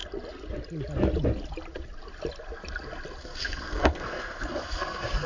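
Water sloshing and splashing over a steady low rumble, with a few sharp clicks.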